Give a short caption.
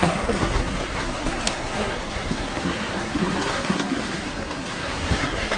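Small Mediterranean sea waves washing against the shore, recorded just above the water.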